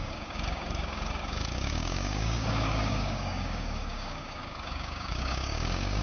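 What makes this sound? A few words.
tractor engine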